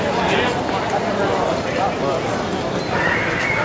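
Distant voices calling out across an open ball field, with a brief rush of noise near the end.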